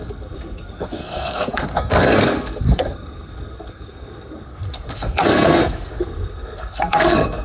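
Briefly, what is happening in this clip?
Ninja-rig ring and cane hardware scraping and clanking on a steel pipe bar in a string of short bursts as he swings.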